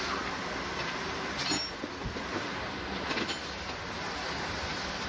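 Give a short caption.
Workshop noise during a suspension strut rebuild: a steady mechanical rattle with parts being handled.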